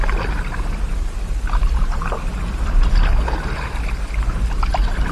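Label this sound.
kayak paddle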